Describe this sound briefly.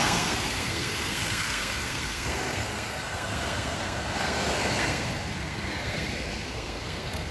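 Small sea waves washing and breaking on a sandy shore, with wind blowing on the microphone. The noise shifts abruptly a few times.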